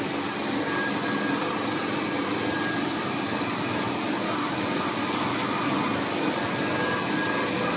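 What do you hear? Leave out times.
Cast stretch film production line running: a steady industrial hum of motors and rollers with several constant whining tones held throughout.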